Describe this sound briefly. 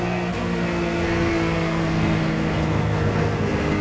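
Porsche 997 GT3 Cup race car's flat-six engine, heard from inside the cockpit, lapping a circuit at speed. The engine note falls as the car slows for a corner and climbs again under hard acceleration.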